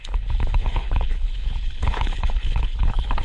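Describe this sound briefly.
Mountain bike descending a rough dirt singletrack: steady wind buffeting on the action-camera microphone over tyre noise on dirt. Frequent clicks and knocks as the bike rattles over roots and rocks.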